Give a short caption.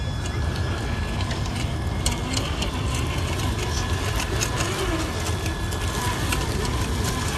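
Traxxas TRX-4 Defender RC crawler's electric motor and gearbox whining as it crawls over dry leaves and rocks towing a trailer, over a steady low rumble.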